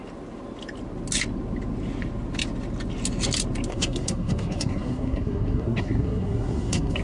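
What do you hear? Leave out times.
Takoyaki being eaten: chewing and scattered small clicks and taps from handling the food and its container, over a steady low hum of the car cabin.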